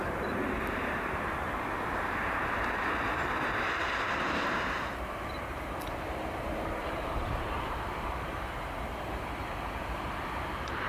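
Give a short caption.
Airbus A320neo's CFM LEAP-1A turbofan engines running as the jet rolls along the runway.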